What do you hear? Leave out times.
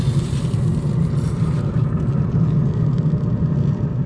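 Pellet grill running flat out with its fire pot exposed under a cast-iron pan: a steady rumble of fan-driven fire.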